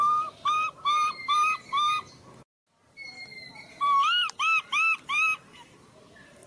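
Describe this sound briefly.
An animal's high whistled calls in two bursts.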